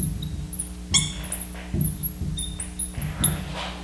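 Marker squeaking on a glass lightboard as words are written: a run of short, high squeaks with a few sharper taps of the pen stroke. A faint low electrical hum runs underneath.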